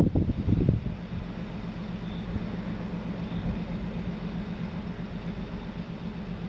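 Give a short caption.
An M62 diesel locomotive's two-stroke V12 diesel engine works under load as it hauls a train, a steady low drone.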